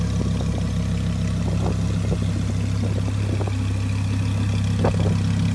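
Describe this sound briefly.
Audi R8's 5.2-litre V10 idling steadily.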